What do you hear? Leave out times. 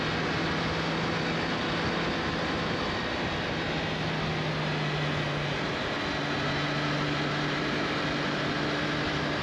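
Triumph Tiger Sport 660's three-cylinder engine running at riding speed under a steady rush of wind.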